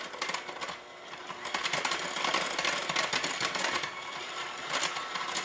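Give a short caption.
KitchenAid electric hand mixer running.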